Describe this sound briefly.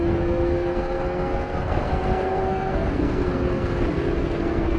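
BMW S1000RR inline-four engine running at road speed. Its note drifts up and down with the throttle and jumps sharply in pitch several times as it shifts gear. Heavy wind rush on the microphone lies underneath.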